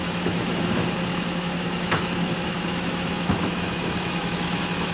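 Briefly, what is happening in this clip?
Rear-loader garbage truck's diesel engine idling steadily, with a few sharp clanks and knocks from the wheeled carts being handled at the rear cart tipper.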